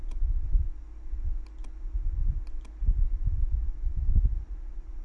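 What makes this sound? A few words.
computer mouse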